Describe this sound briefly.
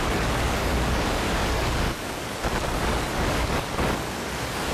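Loud, even hiss of static across all pitches, with no engine or motor tone in it. This is typical of the empty audio channel of an analog FPV video receiver, as recorded by a Fat Shark Dominator2 headset.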